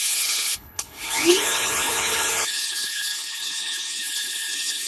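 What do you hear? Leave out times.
Angle grinder with a sanding disc running against aluminium housing parts, a steady high whine with hiss.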